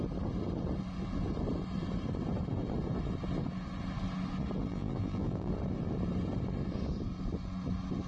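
Compact tracked rice combine harvester running steadily under load as it cuts and threshes rice, its engine holding a constant drone.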